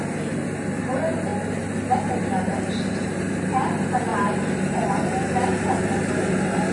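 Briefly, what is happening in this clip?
Diesel engine of a DEMU train's power car running with a steady low drone, slowly getting louder as the train moves past, with people's voices over it.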